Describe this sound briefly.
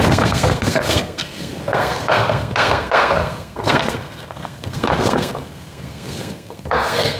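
A cloth duster rubs across a chalkboard in repeated uneven wiping strokes.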